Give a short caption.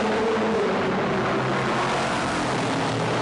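GT-class race car engines at high revs, loud.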